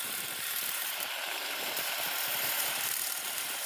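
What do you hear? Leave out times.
Wood lathe spinning a burl wood and epoxy blank while a turning gouge cuts it: a continuous rough, rattling scrape of the tool over the motor's run, with shavings flying off.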